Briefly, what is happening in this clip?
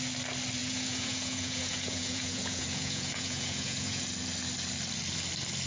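Pieces of turmeric-and-salt-coated fish shallow-frying in hot oil in a kadai: a steady sizzle with scattered pops and crackles.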